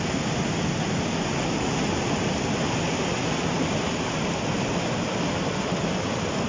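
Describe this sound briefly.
Rapids on a fast mountain river: white water rushing over rocks as a steady, even noise.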